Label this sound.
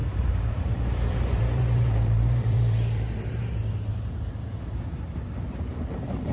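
train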